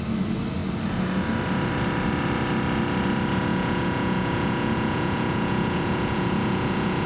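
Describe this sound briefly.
CNC machining-centre spindle running an indexable thread mill, circularly milling an external M48x2 thread into ductile cast iron. The machine runs with a steady low hum.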